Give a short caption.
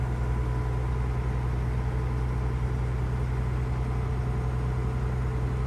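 Heavy diesel engine of earth-moving machinery running steadily at a loud level.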